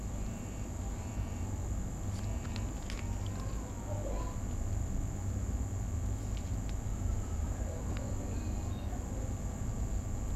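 Steady background noise: a low hum under a constant high-pitched tone, with a few faint short clicks scattered through.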